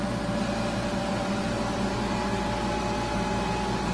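Rotary screw air compressor running steadily: a constant machine drone with a few unchanging hum tones over an even hiss.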